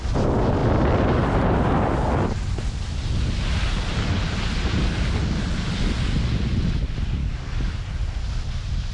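Skis scraping and hissing through soft spring snow, over a steady low rumble of wind on the microphone. The scraping is heavy and rushing for the first couple of seconds over the bumpy snow, then thins to a lighter, higher hiss as the skis glide on smoother snow.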